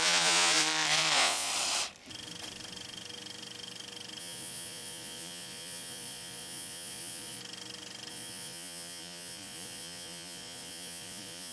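Freefly Alta 8 octocopter's propellers whining loudly as it flies close. The sound cuts off sharply about one and a half seconds in, and a quieter, very steady mechanical whir with a few fixed tones carries on.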